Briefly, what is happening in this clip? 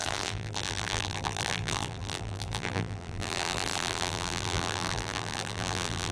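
Thin plastic bag crinkling and rustling in irregular bursts as it is handled, with a few sharper crackles.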